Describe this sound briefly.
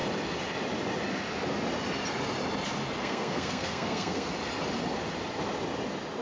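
Long container freight trains passing, the wagons' wheels clattering over the rail joints in a steady rhythm.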